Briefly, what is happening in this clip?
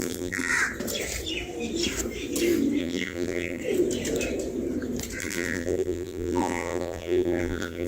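Domestic pigeons cooing, a faint, low rolling murmur that keeps going.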